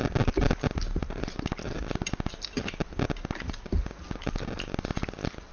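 Close-up eating sounds: fingers squishing and mixing rice with masala on steel plates, along with chewing and mouth noises. It comes as a dense, continuous patter of small wet clicks and crackles.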